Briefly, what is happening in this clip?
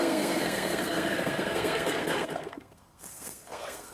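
Small two-stroke Kawasaki KX dirt bike engine revving up and down as the bike climbs and rides over the trail, with quick blips of the throttle.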